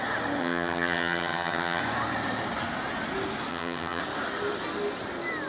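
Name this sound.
car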